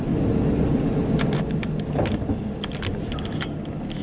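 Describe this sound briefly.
Truck engine running, heard from inside the cab.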